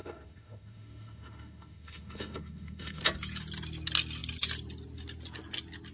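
Car engine idling with a low steady hum. From about one and a half seconds in comes a cluster of light metallic clinks and jingles inside the car, the sharpest one a little past the middle.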